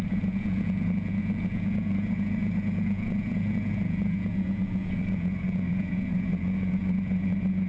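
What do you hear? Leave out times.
Motorcycle engine running steadily with a constant drone while under way.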